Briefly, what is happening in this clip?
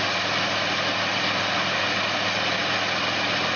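Two trailer-mounted radial aircraft engines, one a Bristol Hercules 14-cylinder sleeve-valve radial, running steadily with propellers turning on a ground run.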